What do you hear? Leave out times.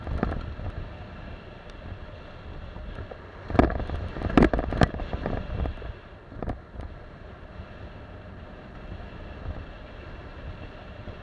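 Mountain bike descending a dirt trail: steady rumble of the tyres on dirt with wind on the microphone, and the bike clattering over bumps with several loud knocks, bunched in a few rough stretches.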